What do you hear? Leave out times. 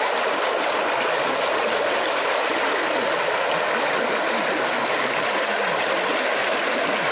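Shallow river running fast over gravel and cobble stones: a steady rush of flowing water.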